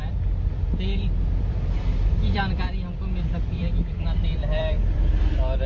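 Steady low drone of a Mahindra Bolero Maxx Pik-Up HD 1.3 diesel pickup and its road noise, heard from inside the cab while driving, with voices talking over it.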